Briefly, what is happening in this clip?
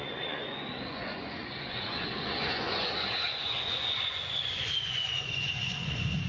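Twin Pratt & Whitney TF30 turbofans of an RAAF F-111 in a pass.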